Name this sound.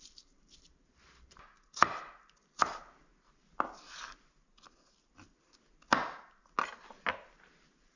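celery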